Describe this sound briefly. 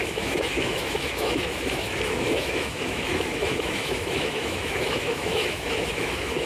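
Steady rumbling, rattling noise with many light irregular clicks.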